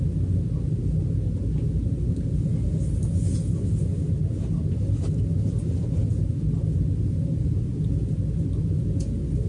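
A steady low rumble, with a few faint brief rustles or ticks over it.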